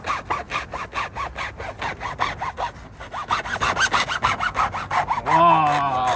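Hand saw cutting through the heel of a sneaker in quick back-and-forth strokes, about five a second, as the heel is sawn off the sole.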